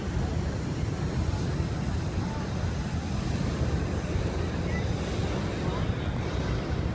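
Wind buffeting the microphone in a steady low rumble, over the indistinct chatter of a large outdoor crowd.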